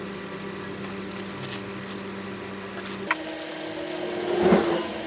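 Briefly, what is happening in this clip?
Electric motor of a 1950s Italian bench grinder running, spinning its long steel shaft while an abrasive block is held against it: a steady hum with a high whine.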